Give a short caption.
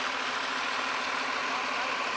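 Fire engine's diesel engine running steadily with a constant low hum.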